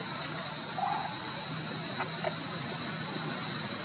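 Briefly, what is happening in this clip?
A steady, high-pitched insect drone.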